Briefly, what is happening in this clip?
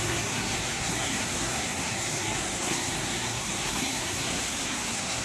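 Rushing muddy floodwater.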